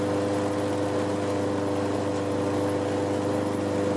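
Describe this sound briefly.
Walk-behind lawn mower's small single-cylinder engine running steadily at a fixed speed.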